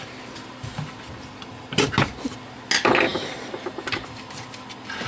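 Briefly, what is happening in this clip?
Handling noise as a Teflon end cap is pried and worked off an ozone-generator tube: a screwdriver clicking and knocking against the parts.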